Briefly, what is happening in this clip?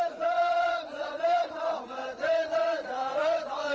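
A group of men chanting in unison, loud and continuous, in the sung phrases of a traditional group chant.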